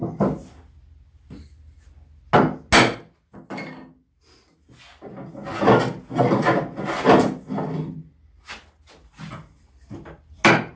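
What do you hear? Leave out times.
Irregular wooden knocks and clunks on a workbench: a steel holdfast is struck down into the bench to clamp a board, and wooden blocks and tools are set down on the bench.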